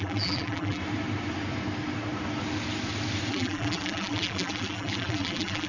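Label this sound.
frying food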